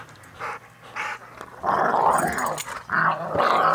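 Dogs play-fighting and growling at each other. A few short growls at first, then two long, loud bouts of growling from about two seconds in.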